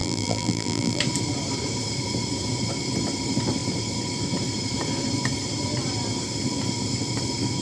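Steady background hiss and hum, with a few faint ticks about one and a half seconds in and again about five and a half seconds in.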